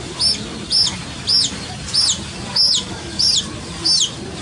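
Baby chick peeping loudly and insistently, a steady run of short high peeps that each fall in pitch, about nine in a row at a little under two a second: the chick's distress call.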